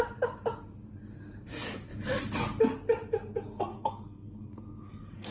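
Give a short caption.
People laughing in breathy bursts and quick runs of chuckles.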